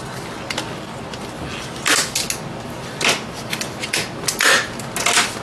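Sharp plastic clicks and snaps, about half a dozen starting two seconds in, as orange plastic shipping clips and tabs are pulled off a laser printer's toner cartridge.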